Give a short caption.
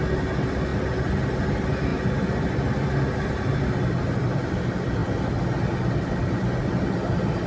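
Steady road and engine noise inside the cabin of a 2004 Ford Everest automatic with a turbo-intercooled diesel, cruising at about 80 km/h on a concrete highway: a low drone and tyre rumble with a faint steady hum over it.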